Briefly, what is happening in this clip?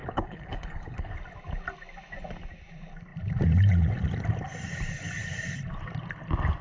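A diver breathing through a scuba regulator underwater: short hissing inhalations alternating with bubbling exhalations, about three breath cycles.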